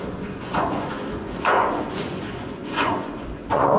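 A handful of short knocks and scrapes as cockpit drain fittings are handled, the loudest near the end.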